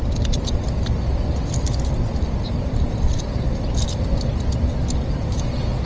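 Light metallic clicks and rattles of a crankbait's treble hooks being worked free from a small bass's mouth by hand, a few times, over a steady low rumble of wind on the microphone.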